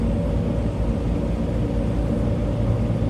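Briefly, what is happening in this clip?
Passenger train running, heard from inside the carriage.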